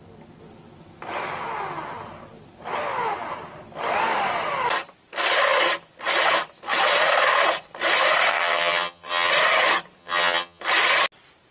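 Electric drill boring through a steel circular saw blade, heard as about ten short bursts of cutting that start and stop sharply. The first few have a whine falling in pitch. The louder later ones have a steady high whine over the grinding of the bit in the steel.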